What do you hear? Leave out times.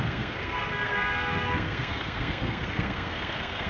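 Busy road traffic at a city intersection: engines and road noise throughout, with vehicle horns honking repeatedly.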